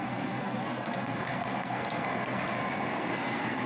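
Spartan MetroStar fire engine's diesel engine running at low speed as the truck passes close by, growing slightly louder as it nears.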